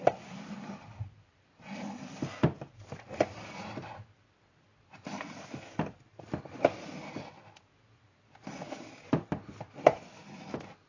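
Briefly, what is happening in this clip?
Plastic Blu-ray cases handled one by one on a wooden shelf, clacking against each other and the shelf with some scraping.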